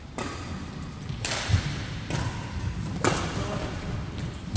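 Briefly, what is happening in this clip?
Badminton rackets striking a shuttlecock in a doubles rally.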